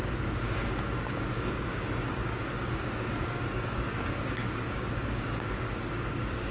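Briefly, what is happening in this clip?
Steady background rumble and hiss with a low hum and a faint constant high tone, broken by a few soft clicks of stiff paper being creased and folded by hand.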